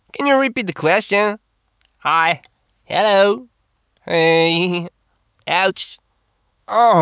Speech > Solo speech
Surfer dude - kit - Generic lines kit
Subject : A bunch of generic voice lines and words/sentences. By OMAT in his van, with a surfer like tone. More in pack! Date YMD : 2025 August 06 Location : At “Vue de tout Albi” in a van, Albi 81000 Tarn Occitanie France. Shure SM57 with a A2WS windshield. Weather : Sunny and hot, a little windy. Processing : Trimmed, some gain adjustment, tried not to mess too much with it recording to recording. Done in Audacity. Some fade in/out if a one-shot. Notes : Some cringe sentence was said. We're aware it's poor and in retrospect I should have cut out the very end "laugh" sequence with the inappropriate "compliments" / comments. Please know, we were on a fun recording session and mood, and is not a thing we would say to someone or about someone IRL. While editing I did ask are sure you want to leave it in? "Yes" So I obliged. We shouldn't have built a character that objectifies women like this.
2025, 20s, A2WS, Adult, Dude, English-language, France, FR-AV2, generic, generic-lines, In-vehicle, kit, lines, Male, mid-20s, no, over-all, pack, phrases, RAW, sentences, Single-mic-mono, SM57, Surfer, surfer-dude, Tascam, VA, Voice-acting, yes